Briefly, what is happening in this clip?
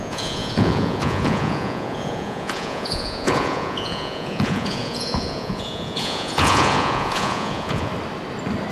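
Handball rally.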